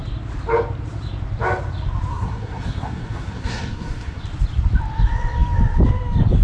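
Chickens clucking with two short calls, then a rooster crowing once, a call of about a second and a half, over a low rumble.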